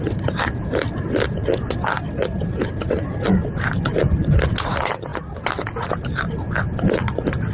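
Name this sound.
clay shards chewing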